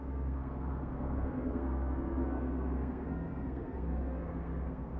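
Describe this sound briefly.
Engine drone of something passing, with several low hums whose pitches shift slowly.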